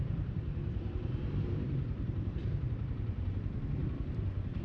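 Motorcycle engine idling close by, a steady low rapid putter.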